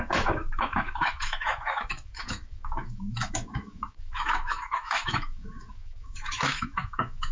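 A cardboard trading-card box being opened by hand and its foil-wrapped packs lifted out and stacked: an irregular run of small clicks, taps and crinkles.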